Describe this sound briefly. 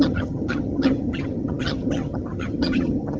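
Chukar partridges calling.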